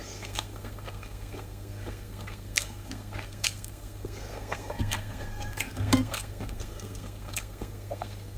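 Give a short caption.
Close-miked eating sounds: a person chewing and biting food.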